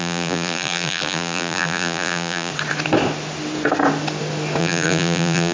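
Irregular small clicks and scratchy rustles of hands and tools handling materials over a wet spray-paint painting, over a steady low hum.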